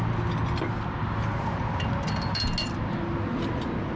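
Clay roof tiles knocking and clinking together as they are handled, with a sharp knock about a second in and a cluster of ringing clinks a little after two seconds. A steady low hum runs underneath.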